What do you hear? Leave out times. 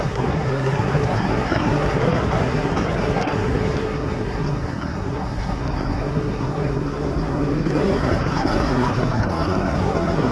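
Thunder Roadster race car's engine at full throttle, heard from onboard; its pitch climbs again and again through the gears.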